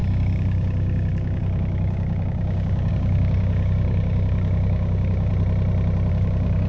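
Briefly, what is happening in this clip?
2009 John Deere 35D mini excavator's diesel engine idling steadily with its engine compartment open.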